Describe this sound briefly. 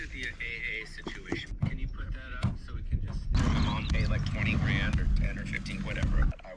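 Gravel and rock being poured from a plastic bucket and shoveled into tires.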